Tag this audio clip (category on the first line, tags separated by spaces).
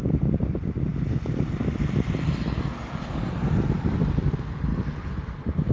Soundscapes > Urban
car city driving tyres